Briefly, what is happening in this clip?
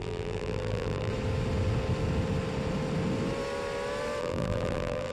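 Brushless motors and 5x4 props of a ZMR250 racing quadcopter (T-Motor 1806 2300kv) heard from the onboard camera: a steady buzzing whine over a rough low rumble, its pitch wavering slightly with the throttle.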